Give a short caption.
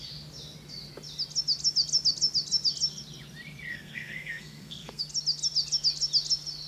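Coal tit singing.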